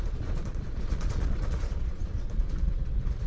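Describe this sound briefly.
Open-top double-decker bus driving along a road, its engine running under a heavy low rumble of wind on the microphone.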